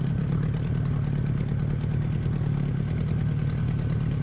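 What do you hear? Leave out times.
Outboard motor of a tiller-steered boat running steadily at low trolling speed, an even engine hum with no change in pace.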